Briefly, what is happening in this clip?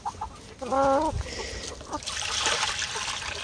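Chickens clucking: a quick run of short clucks.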